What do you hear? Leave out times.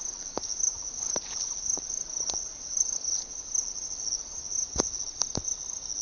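Steady high-pitched chorus of insects, with scattered light crackles of bare feet moving over dry straw and grass.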